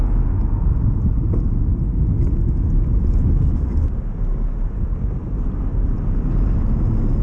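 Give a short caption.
Wind buffeting the microphone of a camera riding on a moving bicycle, with road and tyre noise underneath.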